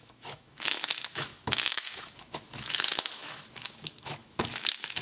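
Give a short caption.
Pink chewed-bubblegum-textured slime being stretched, folded and pressed by hand: a dense sticky crackle of small pops and clicks.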